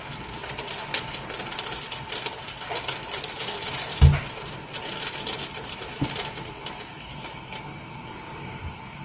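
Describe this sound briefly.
Rain pattering steadily on a window pane.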